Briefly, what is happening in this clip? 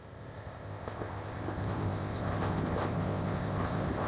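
Boat diesel engine droning low and steady, with wind and water noise over it.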